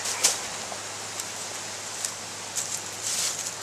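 Steady background hiss with a few faint, short crackles as a crushed nettle stem is bent and its outer fibres are peeled away from the pithy core.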